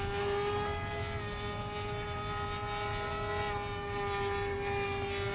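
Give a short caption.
Electric RC model jet's brushless in-runner motor and pusher propeller in flight, a high-pitched steady whine.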